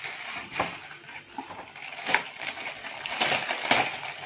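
Plastic packaging crinkling and rustling as bags are handled, with irregular crackles and a few small clicks.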